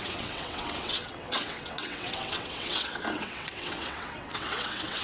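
Metal ladle stirring and scraping heated coarse salt in a large wok: a steady gritty rattle of salt grains, with sharp clicks of metal on metal.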